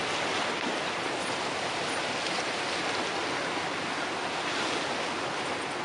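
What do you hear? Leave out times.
Steady wash of small waves on the shore, an even noise that doesn't change through the clip, with a few faint high chirps scattered through it.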